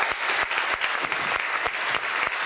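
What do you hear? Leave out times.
Audience applauding, many hands clapping.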